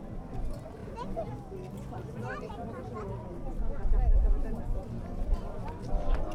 Soundscapes > Urban
Calpe Market 1
street, Tascam-DR-40X, chatter, people, spanish, voices, field-recording, market, wind-clipping-noise